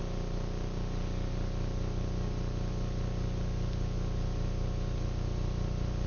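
Steady low electrical hum over an even hiss, with no distinct clicks or knocks: background noise of a recording copied across several VHS generations.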